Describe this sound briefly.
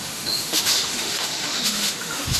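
Water trickling and sloshing in a small ditch. Scattered clicks and rubbing run through it.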